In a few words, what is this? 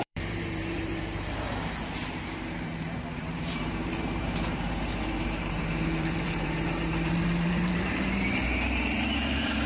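bus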